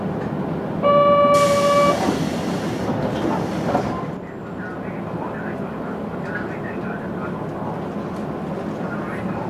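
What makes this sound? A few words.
train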